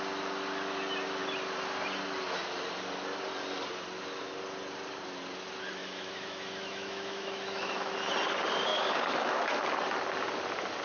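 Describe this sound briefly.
Electric drive motors and gearboxes of a radio-controlled Power Wheels Ford F-150 ride-on truck running steadily under a 30 lb load, a low whine that shifts slightly in pitch as it drives.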